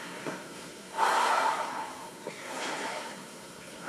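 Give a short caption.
A woman breathing hard with the effort of reverse-plank leg lifts.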